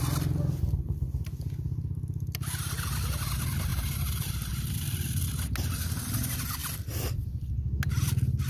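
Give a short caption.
A small model tractor's motor running as the toy's wheels crawl over loose gravel, with stones scraping and crunching under the tyres.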